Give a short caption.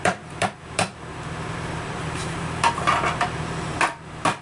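Hammer blows on a bent metal license plate laid on a wooden block, flattening it out.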